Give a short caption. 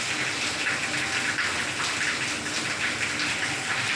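Steady rain falling on leafy plants: an even hiss with many small drop hits ticking through it.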